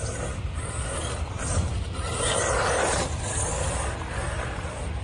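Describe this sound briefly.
Arrma Mojave Grom, a small electric RC desert truck, driving over grass some way off: a faint whirring and whining from its motor and gears, rising in pitch and falling back.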